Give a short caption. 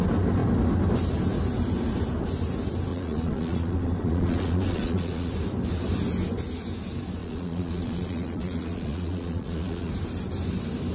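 Spray gun hissing steadily as clear coat is sprayed, over a steady low rumble, with a few short breaks in the hiss.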